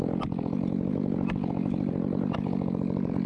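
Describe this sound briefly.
Stihl MS 462 two-stroke chainsaw running steadily at high revs while cutting through a birch trunk.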